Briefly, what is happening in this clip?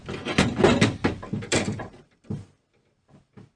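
Steel window regulator assembly knocking and rattling against the door's sheet metal as it is worked through the inner door access hole. The sound comes in three bursts of irregular clunks.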